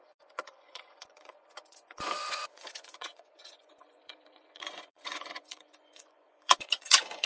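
Scattered light clicks and handling noises, then from about seven seconds in a quick run of metallic clacks and rattles as bar clamps are set and tightened across a glued-up wooden cutting board.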